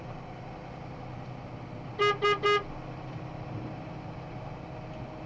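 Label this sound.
vehicle horn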